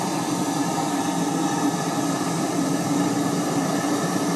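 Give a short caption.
Model paddle steamer's steam plant running steadily: a continuous hiss with a steady hum beneath it.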